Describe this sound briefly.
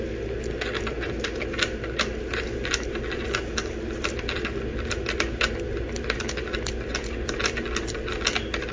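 Shih Tzu puppy licking and drinking from the metal spout of a water bottle hung on its playpen.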